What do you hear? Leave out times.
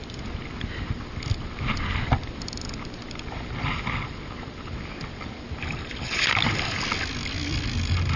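Water sloshing around a float tube, with rustling handling noise from a spinning rod and reel being worked against a hooked fish.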